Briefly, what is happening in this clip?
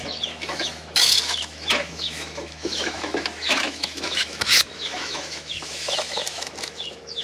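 A steel trowel scraping and chopping sand-and-cement mortar on a spot board during brickwork, in a run of short scrapes and clicks.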